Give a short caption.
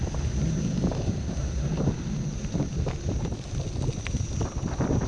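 Wind buffeting the microphone over the rolling rumble of a KingSong KS14 electric unicycle's tyre on a gravel path, with many small clicks and knocks.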